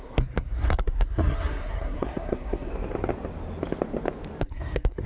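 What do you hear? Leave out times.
Large 10-inch (shakudama) aerial firework shells bursting, heard from far away.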